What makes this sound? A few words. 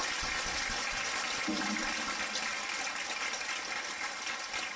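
applause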